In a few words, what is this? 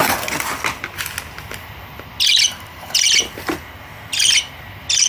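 budgerigar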